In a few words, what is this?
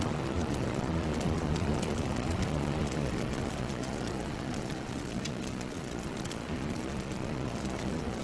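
ambient noise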